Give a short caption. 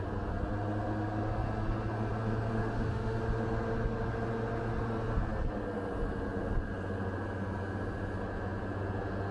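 Vespa scooter's single-cylinder engine running at cruising speed on the open road, its pitch drifting slowly up and down as the throttle changes.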